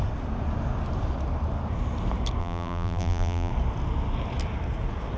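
Steady low rumble of road traffic, with two light clicks about two and four seconds in.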